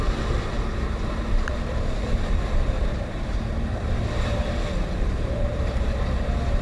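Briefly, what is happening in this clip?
Motorboat engine running steadily with wind noise on the microphone.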